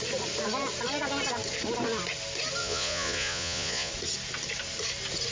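Chopped snail meat sizzling as it fries in a steel wok, with a metal spatula repeatedly stirring and scraping across the pan.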